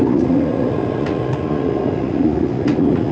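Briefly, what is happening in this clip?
Class 385 electric multiple unit running, heard from inside the carriage.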